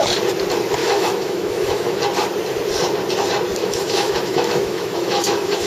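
Soft scuffling and rustling, with scattered small ticks, from a jaguar cub play-wrestling with a dog on carpet, over a faint steady hum.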